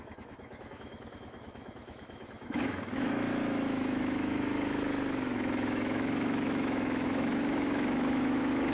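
Single-cylinder dual-sport motorcycle engine running at a steady, held throttle on a dirt trail. After a quieter stretch it comes in suddenly loud about two and a half seconds in, its pitch wavering only slightly.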